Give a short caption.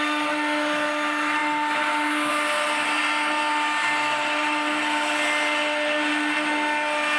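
CNC router spindle running at high speed with a steady whine while the bit cuts a grooved pattern into a board, with the hiss of the cutting underneath.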